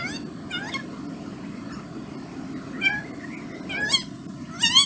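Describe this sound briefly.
Juvenile Australian magpie begging for food.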